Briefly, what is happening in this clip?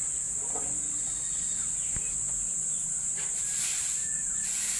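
Steady high-pitched drone of insects.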